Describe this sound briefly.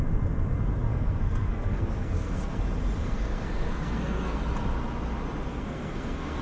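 A car's engine and tyres running on the road as a steady low rumble.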